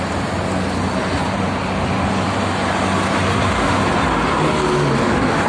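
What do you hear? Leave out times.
Road traffic.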